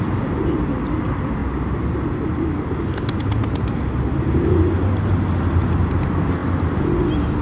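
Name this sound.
pigeon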